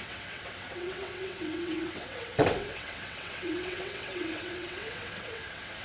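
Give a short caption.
Motorized Fisher-Price TrackMaster toy engines whirring steadily along plastic track.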